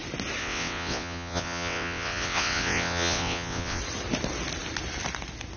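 Leaves and twigs rustling and crackling close to the microphone, with a handful of sharp snaps, the strongest about half a second and five seconds in.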